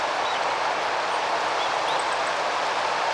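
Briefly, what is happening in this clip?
Steady outdoor background hiss, with faint, short, high bird chirps scattered throughout.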